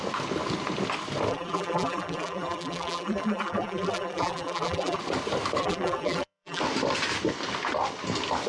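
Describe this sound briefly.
A spoon stirring thick carp roe paste in a stainless steel bowl set over a steaming pot, scraping and clicking irregularly against the bowl.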